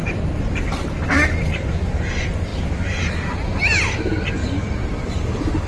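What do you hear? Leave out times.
Ducks quacking in short, scattered calls.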